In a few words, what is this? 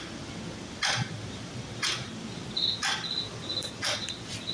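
clock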